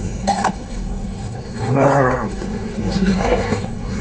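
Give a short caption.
Livestock bleating.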